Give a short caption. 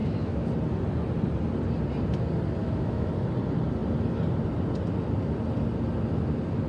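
Jet airliner cabin noise in cruise, heard inside the cabin by the wing: turbofan engines and airflow make a steady, even low rumble with a faint constant hum in it.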